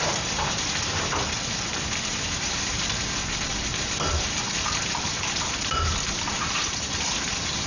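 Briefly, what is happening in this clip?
Pajeon batter with green onions and seafood frying in a pan, a steady sizzling hiss. A few sharp knocks of a bowl and utensils cut through it.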